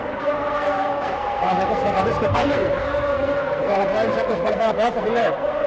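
Mostly a man's commentating voice, over a volleyball rally in a sports hall with a few sharp knocks of the ball being hit.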